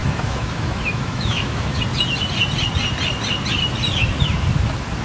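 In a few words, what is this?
bird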